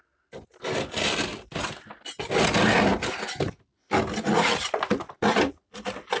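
Old, brittle material being scraped and broken away from a car's steel floor pan. It comes as a run of long crackling scrapes, several in a row with short pauses between.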